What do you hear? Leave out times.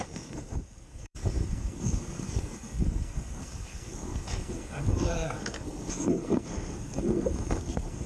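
Wind buffeting the microphone, a continuous low rumble.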